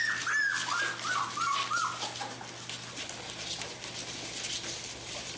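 Three-week-old border collie puppies whining: a quick run of short high squeaks, about four a second, sliding lower in pitch and fading out about two seconds in. One lower whimper comes near the end.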